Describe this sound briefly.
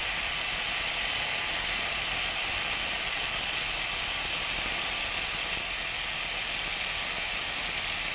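Steady abrasive hiss of a powered sanding tool working the steel blade of a pair of tailor's shears, grinding away pitting and discoloration. It runs on evenly.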